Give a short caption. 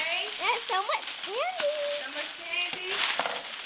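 Young children's high-pitched voices chattering and exclaiming over the crinkling and tearing of clear cellophane wrap pulled off gift baskets.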